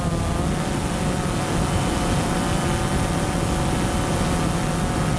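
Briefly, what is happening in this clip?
Camera drone's electric motors and propellers whirring close up: a steady buzz whose pitch wavers up and down as the drone manoeuvres.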